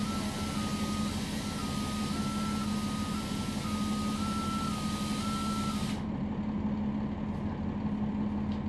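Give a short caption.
Interior of a 2011 NABI 40-SFW transit bus with its Cummins ISL9 diesel engine running, a steady low hum.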